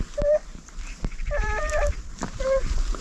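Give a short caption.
A hen clucking in a few short calls, with a couple of sharp knocks.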